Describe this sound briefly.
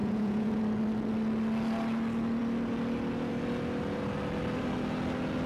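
Turbocharged 3.2-litre V6 of an Acura NSX, heard from inside the cabin while driving: a steady engine note that slowly rises in pitch.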